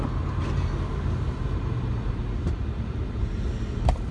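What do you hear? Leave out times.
Car cabin noise while driving: a steady low rumble from the engine and road.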